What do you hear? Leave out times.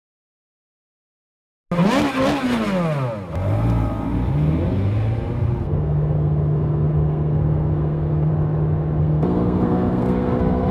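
Ferrari 430 Scuderia's V8 engine at high speed.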